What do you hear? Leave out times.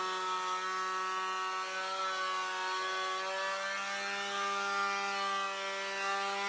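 Benchtop thickness planer running loud with a steady whine.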